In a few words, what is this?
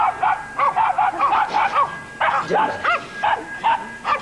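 dog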